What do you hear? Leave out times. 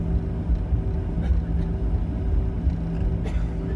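Cabin noise of a jet airliner taxiing: a steady engine hum at taxi power over a low rumble.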